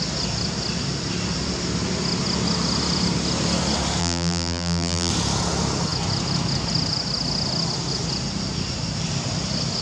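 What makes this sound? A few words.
insect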